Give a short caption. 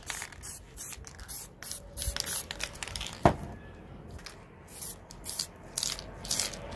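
Aerosol spray paint cans hissing in many short, quick bursts, with a few longer sprays.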